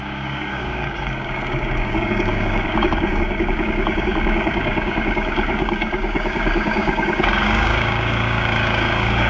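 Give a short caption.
Motorcycle engine running on the move.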